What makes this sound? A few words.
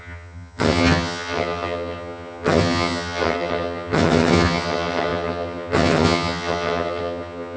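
fireworks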